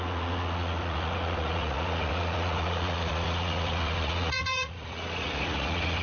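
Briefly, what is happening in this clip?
Ride-along road noise from a moving motorbike: a steady low rumble of engine and wind.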